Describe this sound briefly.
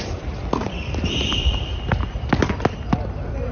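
Tennis balls struck by racquets and bouncing on a hard court during a rally: a series of sharp pops.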